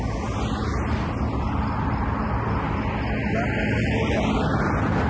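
Cars driving at speed with windows open: a steady rush of wind and road noise over a low engine rumble, growing a little louder toward the end.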